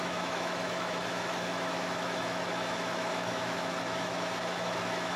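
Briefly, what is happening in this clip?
Three-phase electric motor of the milling machine running unloaded with its belts off, a steady hum over an even rush. It is running on single-phase power through a variable-frequency drive while its speed is checked and set at about 1750 rpm.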